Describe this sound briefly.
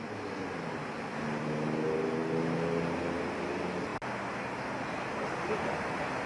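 Highway traffic: a steady rush of tyres and engines from cars passing at speed on a toll road.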